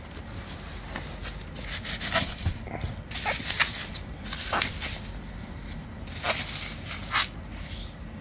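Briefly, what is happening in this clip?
Hands opening a cardboard shipping box and handling the bubble-wrapped, plastic-covered package inside: irregular rustling, crinkling and scraping.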